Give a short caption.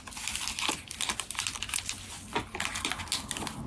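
Foil booster-pack wrappers crinkling and clicking as a handful of sealed Pokémon card packs is shuffled in the hands and laid down one by one on a playmat.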